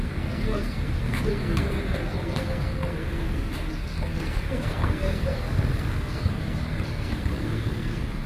紫陽里, Neihu District - small park
In the corner of the small park, Playing basketball voice, Chat between elderly
Binaural recordings
Taipei City, Taiwan, 15 March